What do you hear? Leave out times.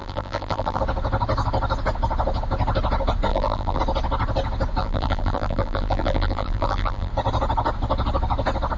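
Yamaha Jupiter MX King's liquid-cooled single-cylinder four-stroke engine idling steadily, its valves freshly adjusted, while its cooling system is refilled after a water-pump seal replacement.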